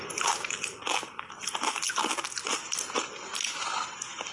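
Shaved ice coated in matcha powder being bitten and chewed close to a clip-on microphone: a run of irregular, sharp crunches, with one louder crack a little after three and a half seconds in.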